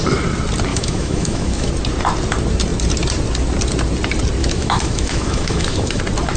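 Close-miked crunchy eating sounds of fried chicken: irregular crisp clicks and crunches, over a low steady hum.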